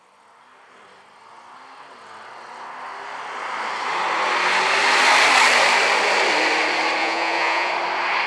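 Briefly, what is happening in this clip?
A sports car's engine accelerating, heard in edited clips.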